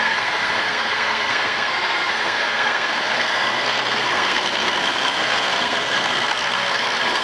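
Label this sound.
milling machine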